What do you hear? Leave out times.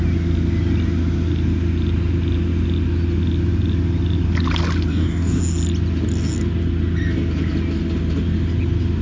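Steady low rumble throughout.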